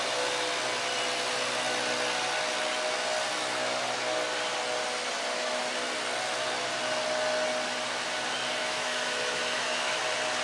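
Steady whooshing noise with a low, even hum in it, typical of a fan or blower running continuously.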